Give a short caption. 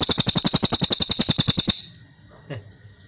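Crested jay (cililin) calling.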